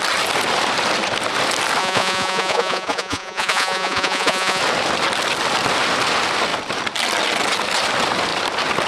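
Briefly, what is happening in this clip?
Large fresh fan palm leaves rustling as they are handled, bent, split and pressed flat by hand.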